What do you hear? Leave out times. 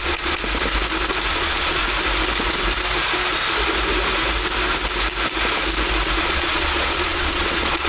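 RigidBot 3D printer running a print: a steady motor hum and hiss, overlaid with rapid, irregular clicking and rattling.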